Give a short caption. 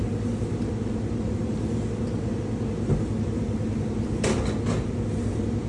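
Someone slurping thin ramen noodles: one longer slurp.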